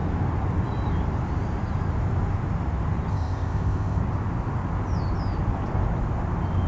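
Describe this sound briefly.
Outdoor ambience: a steady low rumble with scattered bird chirps. A thin high whine.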